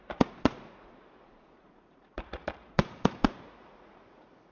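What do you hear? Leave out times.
Aerial firework shells bursting in a display. Single sharp bangs alternate with dense, rapid volleys of reports, with a few short lulls between salvos.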